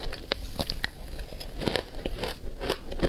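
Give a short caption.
Shaved ice being bitten and chewed in the mouth: a fast, irregular run of sharp crunches.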